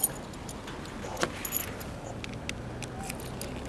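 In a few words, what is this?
metal jingling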